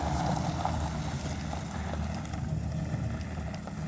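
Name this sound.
pickup truck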